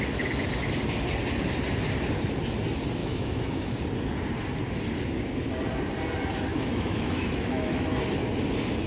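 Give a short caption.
Freight train of autorack cars rolling past with a steady rumble and clatter of steel wheels on rail.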